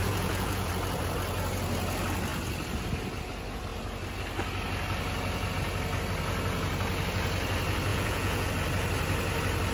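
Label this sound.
truck engine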